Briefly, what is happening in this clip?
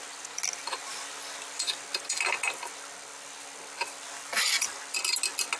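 Steel cutting pliers prying and gripping at the pins of the planer's depth-scale plate on its metal housing.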